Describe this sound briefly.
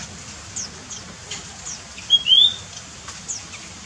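Aviary birds calling: a steady scatter of thin, high, quick descending chirps.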